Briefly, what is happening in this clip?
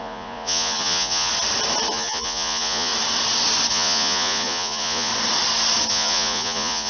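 Pro-Tek 4000 HVLP gravity-feed spray gun with a 1.3 nozzle spraying base coat: a steady hiss of air and atomised paint that starts and stops with each trigger pull. There are several short passes early on.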